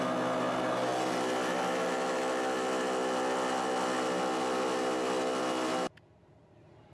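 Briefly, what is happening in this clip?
Tohatsu 5 hp four-stroke outboard motor running steadily at cruising speed, with water churning in its wake.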